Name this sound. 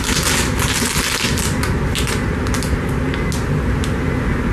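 plastic wrapper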